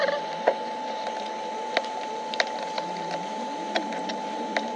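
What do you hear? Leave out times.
Hot air gun blowing with a steady whine while the cracked back glass of an iPhone 11 is chipped and scraped off, giving scattered sharp clicks and ticks of breaking glass.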